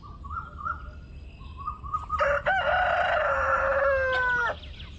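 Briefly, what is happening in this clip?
Farmyard ambience with small birds chirping throughout.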